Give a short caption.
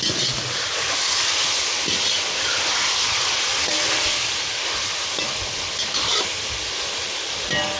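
Food sizzling in a pan over a fire, with a utensil stirring and scraping against the pan in frequent clicks and scrapes.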